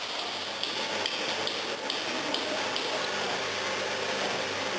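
A screw mixer for dry bulk products running, driven by an electric motor through an NMRV worm gear reducer: a steady mechanical drone with a faint hum. Several sharp metallic clicks come in the first half.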